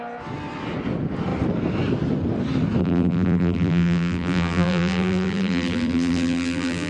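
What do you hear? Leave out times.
Rally car engines at high revs on a gravel stage, in several short clips: the engine note climbs under throttle and drops back at each gear change.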